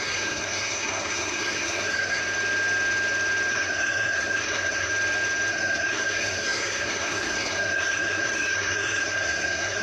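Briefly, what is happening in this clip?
16mm film projector running: a steady mechanical whir with a constant whine.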